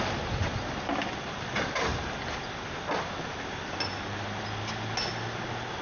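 Scattered metallic clanks and clinks, about seven single knocks a second or so apart, some with a short ring, from a railway worker handling iron gear at the front of a narrow-gauge steam locomotive. A faint low hum comes in during the second half.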